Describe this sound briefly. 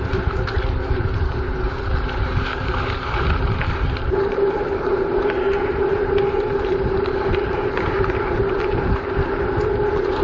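A bicycle rolling along a hard-packed gravel trail: a steady tyre hum, with small clicks and rattles from bumps and wind on the microphone.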